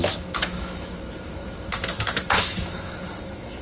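Keys being typed on an IBM PC AT keyboard to start a program: a couple of keystrokes about half a second in, then a quick run of several keystrokes about two seconds in.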